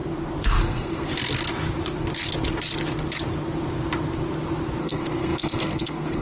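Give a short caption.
Hand socket ratchet clicking in short uneven runs as it loosens the timing belt tensioner nut.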